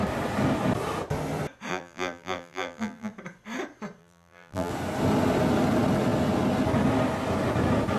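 Loud rushing roar of a lit fart burning as a jet of flame, broken about one and a half seconds in by a run of about eight quick sputtering pulses that die away before the roar cuts back in.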